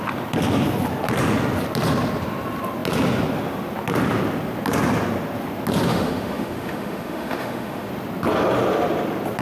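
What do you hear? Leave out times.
Basketball being dribbled on a hardwood gym floor.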